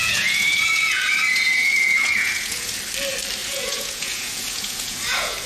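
Shower spray hissing steadily on a tiled floor, with a girl's high-pitched squeal held for the first two seconds or so.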